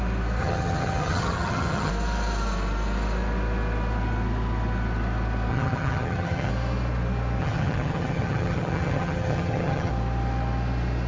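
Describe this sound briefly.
Gehl 6625 skid steer loader's engine running steadily under load, with a higher whine over it that the operator suspects is a failing hydraulic pump.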